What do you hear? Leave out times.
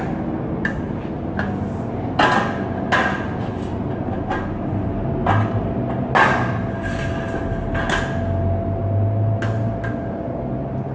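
Aviation tin snips cutting through thin steel drywall channel: a series of sharp metallic snaps and clinks at uneven intervals.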